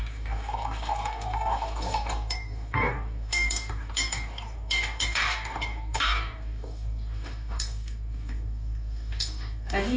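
Liquid poured from a small bottle into a drinking glass for about two seconds. Then a metal spoon stirs sugar into it, clinking repeatedly against the glass with short ringing strikes.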